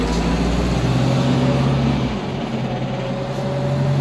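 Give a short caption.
Volvo 7900A Hybrid articulated bus heard from inside while driving.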